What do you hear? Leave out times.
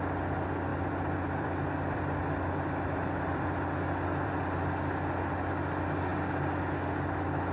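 Kato HD700VII hydraulic excavator's diesel engine running steadily under load as it digs and loads soil.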